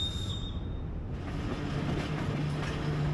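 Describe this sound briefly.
Passenger train coach being pulled slowly out of a station. The wheels rumble on the track with scattered clicks over rail joints and a low steady hum.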